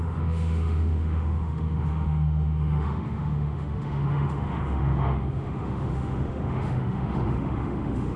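Boat engine running steadily with a low, even hum, its pitch shifting slightly about three seconds in.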